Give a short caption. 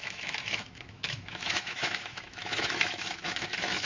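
Crinkling and rustling of a plastic food packet being handled and opened, a dense crackle of fine clicks that comes and goes in waves.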